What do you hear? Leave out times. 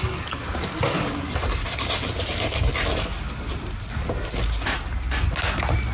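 Knife cutting and sawing through the crisp roasted skin and meat of a whole lamb stuffed with rice, with scraping and rubbing sounds and scattered small clicks.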